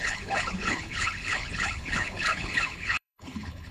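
Okuma 4000-size spinning reel being cranked steadily while jigging, its gears and line roller giving a rhythmic ticking whirr about four times a second. It cuts off abruptly a little after three seconds in.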